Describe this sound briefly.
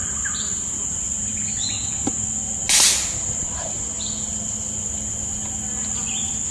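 Forest ambience: a steady high insect drone with faint bird chirps and a few small clicks.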